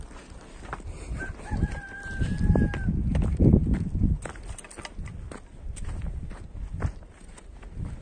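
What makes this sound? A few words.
rooster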